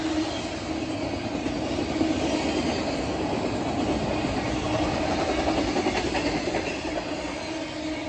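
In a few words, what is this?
freight train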